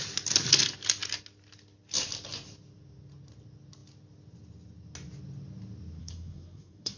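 Plastic felt-tip sketch pens clattering together as they are gathered up off a table, in two bursts, followed by a few separate sharp clicks.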